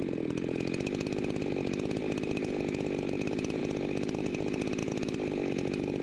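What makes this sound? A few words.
chainsaw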